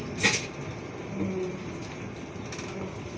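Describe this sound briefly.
Trolleybus ride heard from inside the cabin: the electric traction drive whines, its pitch gliding up and down as the bus speeds up and slows, over steady road and tyre noise.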